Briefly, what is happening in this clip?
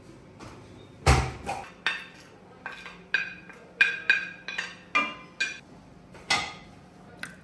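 Pots, dishes and utensils clinking and knocking on a kitchen counter in irregular bursts.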